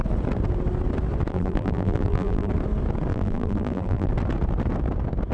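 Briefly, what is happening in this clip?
S1 Lotus Elise engine heard from the open cockpit, accelerating hard through the gears.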